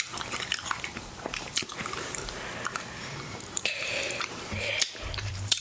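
Close-up eating sounds from a seafood boil: biting and chewing with wet squishes and many small sharp clicks as shrimp are peeled and seafood is dipped in sauce.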